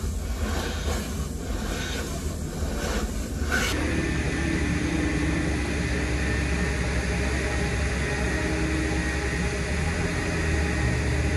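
Steady drone and hiss of an air compressor filling a car tyre through a coiled air hose, starting abruptly about three and a half seconds in. Before it, a low rumble with a few knocks and rustles.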